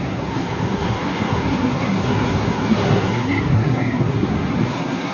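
Surf washing up a sandy beach, a steady wash of waves with wind rumbling on the microphone.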